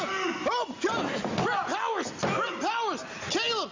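A few sharp slams of bodies and hands on a wrestling ring mat, about a second apart at first and twice close together near the end, under excited shouting voices.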